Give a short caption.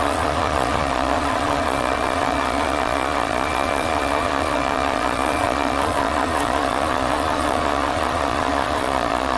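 An engine running steadily at idle with an even low pulse and a steady hum while the Altec bucket boom is lowered to its stowed position.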